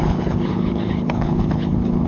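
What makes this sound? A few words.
fishing reel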